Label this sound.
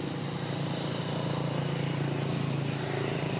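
vehicle engine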